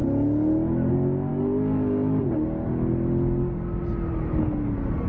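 Chevrolet Corvette C7's 6.2-litre V8, its mufflers removed, accelerating hard from inside the cabin: the exhaust note rises, drops abruptly with an upshift about two seconds in, then pulls on and slowly eases.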